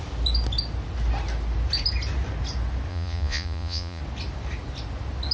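Caged European goldfinches giving faint, short chirps, a few scattered at irregular gaps, over a low steady hum.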